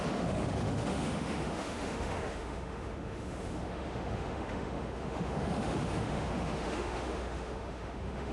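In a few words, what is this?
wind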